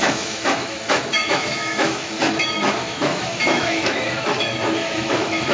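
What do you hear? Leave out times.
Steam locomotive's exhaust chuffing as it gets under way.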